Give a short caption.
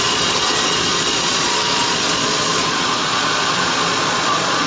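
Large band sawmill blade cutting a teak log with a loud, hissing rasp.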